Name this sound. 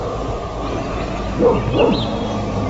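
barking animal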